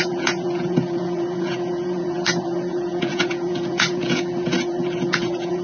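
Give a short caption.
Thin samosa pastry sheets being handled and folded: soft rustling with a few sharp light clicks and crackles, over a steady low hum.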